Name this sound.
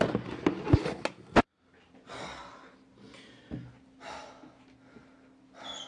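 heavy breathing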